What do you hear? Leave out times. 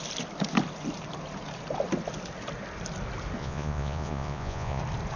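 Wind buffeting the microphone over water moving against a kayak, a steady low rumble.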